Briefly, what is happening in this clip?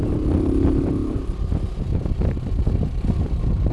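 Motorcycle engine running steadily while riding, over a low rumble.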